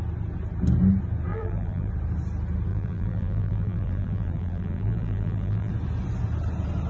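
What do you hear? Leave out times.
Steady low rumble of an idling car heard from inside the cabin.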